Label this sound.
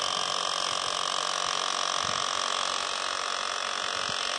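motor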